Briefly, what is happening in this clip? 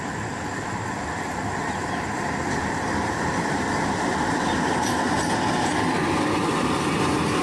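WDM3A diesel-electric locomotive running light.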